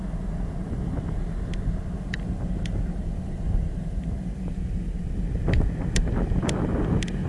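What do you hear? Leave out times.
Steady low rumble of idling EMD GP38-2 diesel locomotives with their 16-cylinder two-stroke engines, mixed with wind buffeting the microphone and scattered knocks from handling the camera.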